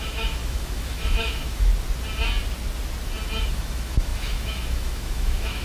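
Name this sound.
metal detector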